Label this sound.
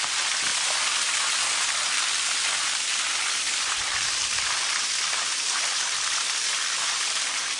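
stream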